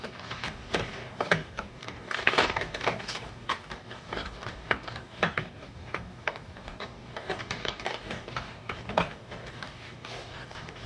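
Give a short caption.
Hands working a car's partly lowered headliner and foam insulation liner into place: irregular rustling, scraping and light knocks and clicks.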